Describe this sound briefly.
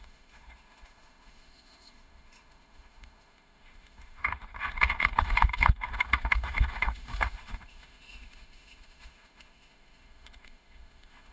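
Mountain bike riding down a rough dirt trail, rattling and clattering over bumps under a steady low rumble.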